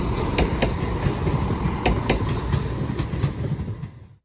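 An East Midlands Railway Regional diesel multiple unit passing at speed: a heavy rumble of wheels on rails with sharp clicks, some in close pairs, as the wheels cross rail joints. It fades as the train draws away, then cuts off suddenly near the end.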